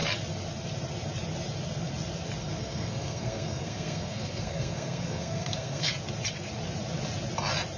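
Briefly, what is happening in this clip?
Diced vegetables and salmon sizzling in a stainless steel frying pan while a metal spoon stirs them, scraping and clicking against the pan now and then.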